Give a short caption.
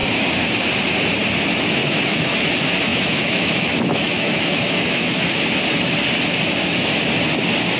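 Steady rushing of foaming wake water churned up behind a high-speed catamaran ferry, with wind on the microphone and a steady high hum underneath.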